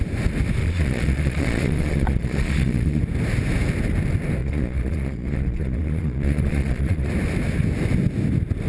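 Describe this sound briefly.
Wind rushing over a helmet-mounted camera's microphone, with a steady rumble from a mountain bike's tyres and frame running fast down a loose, rocky dirt trail.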